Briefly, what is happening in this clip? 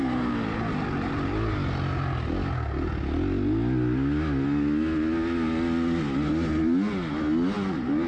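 Motocross bike engine heard close up from on board, revving up and down again and again as the rider accelerates, shifts and backs off, its pitch rising and falling in repeated sweeps.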